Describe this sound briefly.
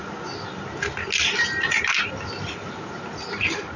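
Large hard-plastic building blocks clacking and clicking as they are handled and pressed together.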